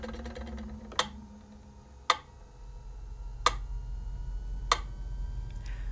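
Mechanical pyramid metronome ticking slowly and evenly, about one tick every second and a quarter.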